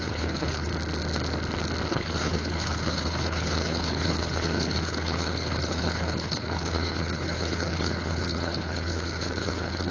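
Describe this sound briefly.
Riding noise from a Yamaha Lagenda 115Z underbone motorcycle cruising steadily: a constant rush of wind over a steady low engine drone, with no revving or gear changes.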